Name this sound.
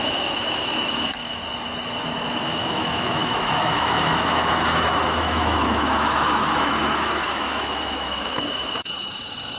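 spray can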